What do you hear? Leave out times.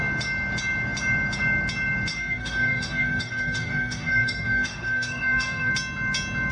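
Railroad crossing signal bell ringing rapidly with evenly repeated dings, over the low rumble of an approaching freight train.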